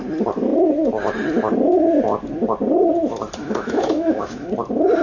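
Domestic pigeon cooing in a long, unbroken run of rising-and-falling coos.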